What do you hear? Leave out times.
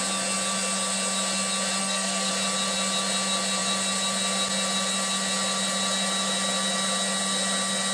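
CNC woodturning lathe running, its high-speed saw-blade tool (set to 18000 rpm) cutting along a thin wooden pool cue blank turning at 700 rpm. The sound is a steady machine whine of several held tones over an even hiss, without let-up.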